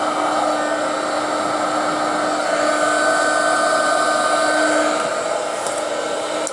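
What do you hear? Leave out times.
Handheld heat gun running steadily, its fan making an even hiss with a faint whine.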